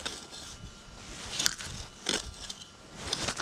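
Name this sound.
digging shovel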